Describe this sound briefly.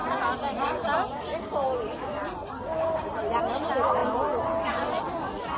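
Chatter of many people talking at once around a busy cooking area, overlapping voices with no single speaker standing out.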